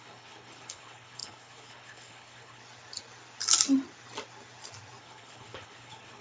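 Eating sounds: small mouth clicks and chewing noises, with one louder, sharper noise about three and a half seconds in as a handful of food goes into the mouth.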